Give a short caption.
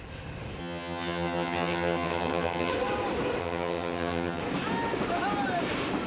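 Passenger train passing close by at speed: a loud, steady rush of wheels and coaches on the track with repeated clatter.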